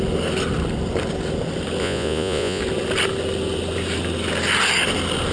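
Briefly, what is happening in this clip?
Steady low rumble of wind on the microphone and skate blades gliding over rough outdoor ice.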